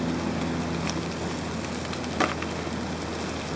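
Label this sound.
sizzling meat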